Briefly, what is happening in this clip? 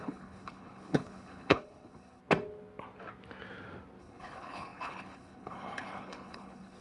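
2-4 band servo assembly being fitted into the bore of a 700R4 transmission's aluminium case: a series of sharp metal clicks and knocks.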